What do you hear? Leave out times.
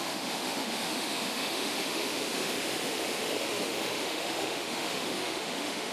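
A river in spate after rain, rushing white water over rocks in a loud, steady torrent.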